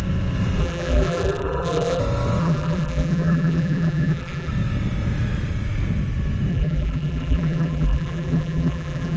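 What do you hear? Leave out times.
Motorcycle engine running while riding at road speed, under a heavy low rumble of wind on the camera microphone.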